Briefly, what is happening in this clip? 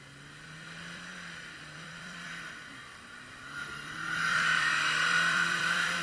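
Engine of a 4x4 SUV working hard through deep mud.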